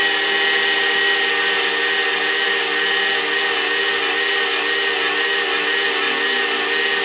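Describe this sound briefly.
Parkside PBTS 370 B2 combined belt and disc sander running steadily with a motor whine and the hiss of abrasive on wood. A wooden piece is being ground against the sanding disc through the mitre guide.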